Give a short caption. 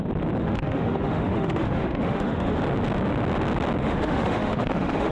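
Wind buffeting the microphone of a camera carried down a dirt trail on a mountain bike: a loud, steady rush of noise with no break.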